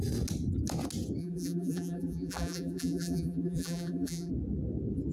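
QiYi plastic twisty puzzle being turned by hand: a string of irregular sharp plastic clicks as its layers snap round, over a soft rubbing of the turning pieces.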